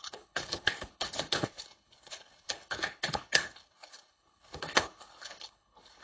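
Deck of oracle cards being shuffled by hand: a run of quick, irregular card slaps and clicks that tails off about four and a half seconds in.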